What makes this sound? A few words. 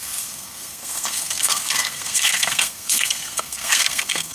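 machete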